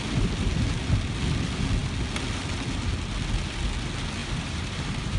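Heavy storm rain pelting a car's windscreen and roof, heard from inside the cabin: a steady dense hiss over a deep, continuous rumble.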